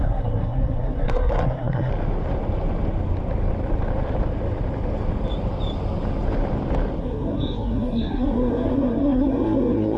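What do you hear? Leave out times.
Steady low rumble of motorcycle traffic heard from a riding motorcycle.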